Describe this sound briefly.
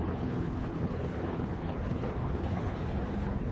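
Motorboats running past, including outboard-powered boats: a steady engine drone mixed with water wash and wind on the microphone.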